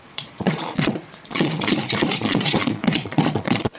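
Steel spoon stirring thick dosa batter in a steel bowl: a quick, uneven run of wet scrapes and clinks starting about half a second in and stopping just before the end, over a low steady hum.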